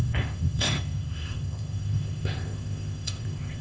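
A few light clinks and taps of kitchen utensils and dishes, two of them in the first second and fainter ones later, over a steady low hum.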